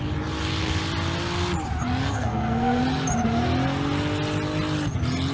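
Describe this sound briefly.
Car engine revving up and down over the hiss of tyres squealing and skidding, as in drifting. The engine pitch rises and falls several times.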